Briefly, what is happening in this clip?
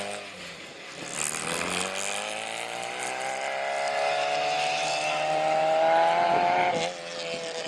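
Small stunt car (a Mini) on a gymkhana run.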